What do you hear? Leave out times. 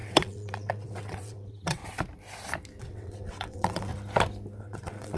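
Sharp clicks, knocks and scrapes of hard plastic parts being handled and pressed together as a pressure washer's pump is forced back into its plastic housing, over a steady low hum.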